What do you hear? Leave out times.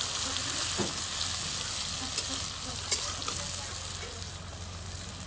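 Sliced onions and green tomatoes sizzling in hot oil in a metal wok while a metal spatula stirs and scrapes them, with a few sharp clanks of the spatula against the pan.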